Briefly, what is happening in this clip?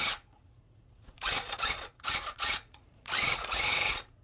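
Electric tufting gun run in short trigger taps through carpet backing.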